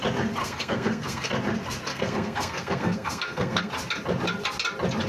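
Old single-cylinder stationary diesel engine running slowly with its large flywheel turning, giving a rhythmic chug of about three beats a second, with scraping and clicking from the belt-driven machinery over it.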